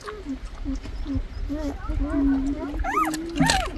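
Puppies whimpering in a run of short, squeaky calls, with a louder rising-and-falling whine a little after three seconds in. A few sharp crunches near the end come from the mother dog chewing chicken bones.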